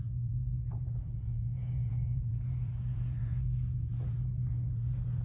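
A steady low hum, with a few faint brief rustles.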